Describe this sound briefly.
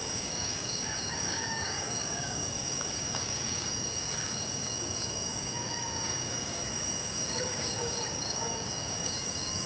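Steady chorus of insects, crickets among them, trilling at several high pitches with a faint fast pulsing. A few faint clicks and short chirps are scattered through it.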